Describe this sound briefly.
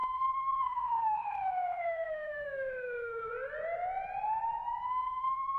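Police siren wailing.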